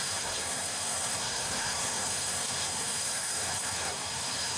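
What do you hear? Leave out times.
A lashup of EMD diesel locomotives passing close by, their two-stroke engines running, with steel wheels clattering over the rail.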